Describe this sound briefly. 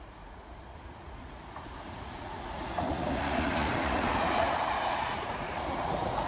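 A Class 37 diesel locomotive on a test train passing close by, its English Electric V12 diesel engine running under the rumble of the train, with wheels clattering over the rail joints.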